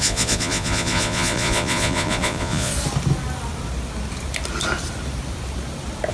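Marker scribbling on paper in quick, even strokes, colouring in a small area, which dies away after about a second. Then near silence, with two faint clicks about four and a half seconds in.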